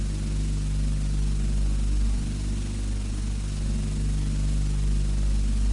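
Low, steady hum of several held pitches, with a faint hiss over it.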